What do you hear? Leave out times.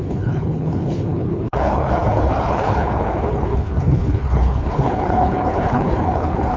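Steady rumble and hum of a KTM ETS electric train running at speed, heard from inside the carriage.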